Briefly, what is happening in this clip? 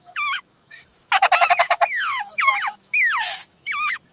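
Babblers calling at the nest.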